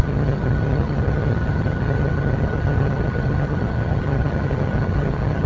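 Steady low rumble of an idling engine, with a faint steady high whine.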